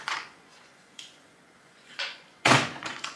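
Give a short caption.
Close handling noise of hands working through long hair while sectioning it for velcro rollers.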